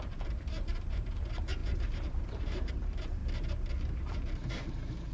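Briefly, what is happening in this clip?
Heavy wind rumble on the microphone, with a steady stream of small rattles and clicks from a boat riding its trailer as it is towed over gravel.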